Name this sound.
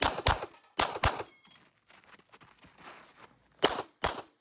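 pistol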